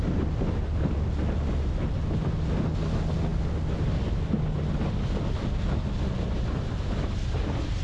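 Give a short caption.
Small outboard motor driving a Gheenoe skiff under way, with wind buffeting the microphone and water rushing past the hull.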